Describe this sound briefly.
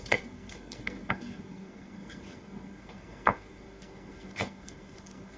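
Wooden spoon mashing and stirring herb garlic butter in a small ceramic bowl: irregular scrapes and light taps of wood against the bowl.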